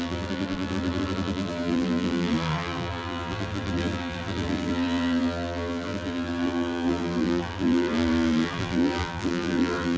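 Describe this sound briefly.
KTM two-stroke enduro motorcycle engine running throughout, revved up and down again and again in short blips as the bike struggles with little or no forward movement on a steep trail climb.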